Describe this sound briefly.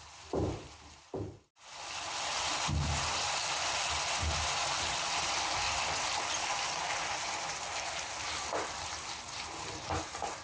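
Onions, tomatoes and ketchup sizzling in a frying pan while a wooden spoon stirs, scraping and knocking against the pan.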